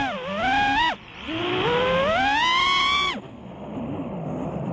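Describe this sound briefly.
A five-inch FPV quadcopter's four Emax Eco 2207 1700kv brushless motors driving Gemfan Hurricane 5146 props on 6S, heard from the camera on the quad. The whine climbs and drops in pitch over and over as the throttle is punched and eased, with a rush of air underneath.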